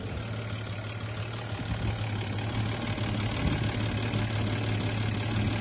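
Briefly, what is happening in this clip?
1961 Rover 100's 2.6-litre straight-six idling steadily, growing louder as the bonnet is approached, with a light chuffing from an exhaust blow at the manifold.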